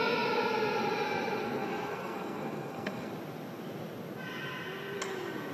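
A bell struck as the host is raised at the consecration, its ringing tone fading over about two seconds, then struck again more softly about four seconds in.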